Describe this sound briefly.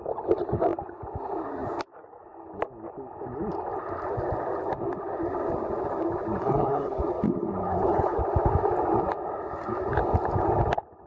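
Muffled underwater noise picked up by a submerged camera.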